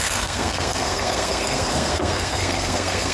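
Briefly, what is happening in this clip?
Ground pork and vegetables simmering in their liquid in a nonstick wok, a steady bubbling and sizzling hiss. A few short knocks break it.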